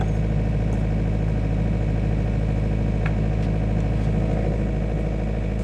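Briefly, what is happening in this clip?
Diesel engine of a Takeuchi TL130 compact track loader idling steadily.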